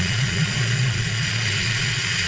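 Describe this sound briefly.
Large flames burning on a steel aircraft fire-training mockup.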